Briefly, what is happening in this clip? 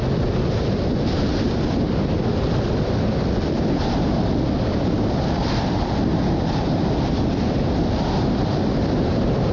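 Loud, steady rush of airflow on a body-mounted camera's microphone during wingsuit flight.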